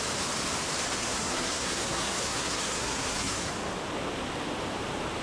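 Waterfall rushing: a steady, full hiss of falling water. A soft knock comes a little past halfway, and just after it the hiss turns duller as its highest part falls away.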